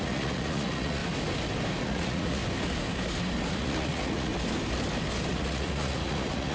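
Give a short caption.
Covered hopper cars of a mixed freight train rolling past. The steel wheels on the rails make a loud, steady rumble and clatter.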